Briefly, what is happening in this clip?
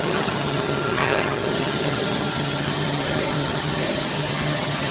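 Wood sanding line for chair parts running: electric motors, conveyors and dust-extraction hoses give a steady machine noise with a constant hum.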